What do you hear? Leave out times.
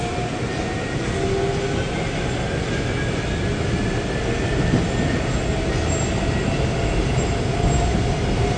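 Seoul Metro Line 4 train with GEC Alstom GTO VVVF traction inverters, heard from inside the passenger car as it accelerates.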